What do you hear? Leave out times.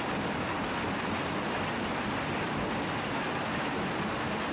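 Metso Nordberg LT125 mobile jaw crusher running under load, rock rattling and grinding through it along with diesel engine and conveyor noise in one steady, dense din.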